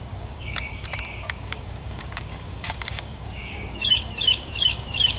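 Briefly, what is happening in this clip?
Songbirds calling outdoors.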